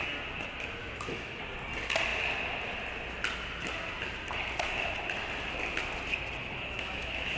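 Pickleball paddles striking the hard plastic ball and the ball hitting the court: a string of sharp pops, irregularly spaced about a second apart, the loudest a little past one and a half seconds in. Under them runs the steady background noise of a large indoor hall.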